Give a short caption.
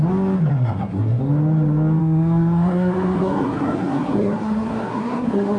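Rallycross car's engine, heard from inside the caged cabin, running hard at racing speed.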